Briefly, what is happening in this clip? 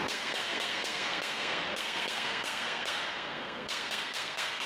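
Irregular groups of sharp metallic taps and clinks on a stainless steel tank shell being fitted into an assembly and spot welding machine.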